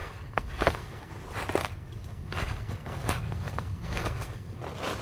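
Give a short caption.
Footsteps walking over woodland ground, an irregular series of crackling steps.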